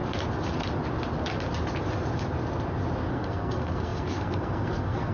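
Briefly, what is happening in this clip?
Crinkling and rustling of brown kraft packing paper and cardboard as a shipping box is unpacked by hand.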